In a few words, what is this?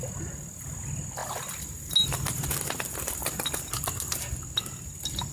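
fish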